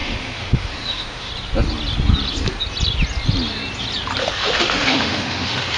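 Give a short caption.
Riverbank ambience.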